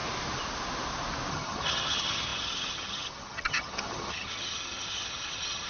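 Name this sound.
zoom motor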